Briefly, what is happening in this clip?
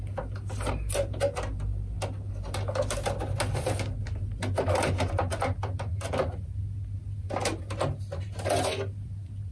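Plastic clicks, knocks and rattles as the snap-in mesh air filter of a split air conditioner's indoor unit is handled and slid out.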